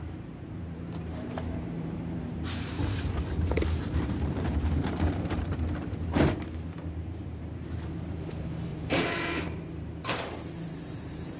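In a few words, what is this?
machine hum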